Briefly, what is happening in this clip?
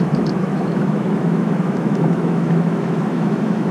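Steady hum of a boat engine running.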